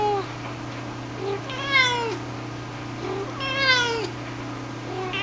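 A cat meowing repeatedly: drawn-out meows about every two seconds, each falling in pitch, with short, soft chirps between them. The loudest meow starts right at the end.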